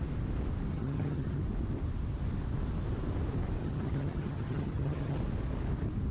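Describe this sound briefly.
Steady wind buffeting the microphone over the rush of choppy open-sea water, a low rumbling roar with no breaks.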